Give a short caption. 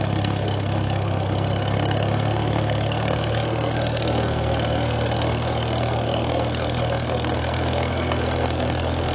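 1950 Farmall Cub's four-cylinder flathead engine running steadily as the tractor drives along, heard from the seat.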